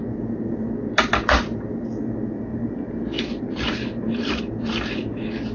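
Handling sounds of a 1:18 scale diecast Nissan GT-R model: three small clicks of its opening parts about a second in, the last a sharp snap, then about five short swishes as the model is pushed back and forth on the table on its rubber tyres.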